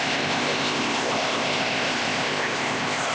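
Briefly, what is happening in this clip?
A long freight train of open-top gondola wagons rolling past close by: a steady rumble and clatter of steel wheels on the rails.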